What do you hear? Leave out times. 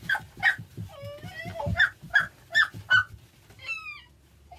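A woman's high-pitched ticklish yelps while the sole of her foot is scrubbed.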